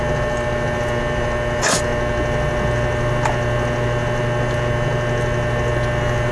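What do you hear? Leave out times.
Steady low electrical hum with a few sharp clicks.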